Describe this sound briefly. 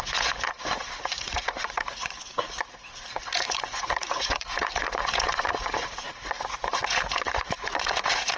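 A dog running with a GoPro strapped to its body: rapid thumps and rattles of the camera and mount jolting with each stride.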